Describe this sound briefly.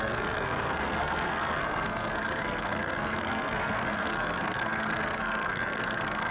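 A vehicle engine idling steadily at a standstill, a loud, even rumble with no change in pace.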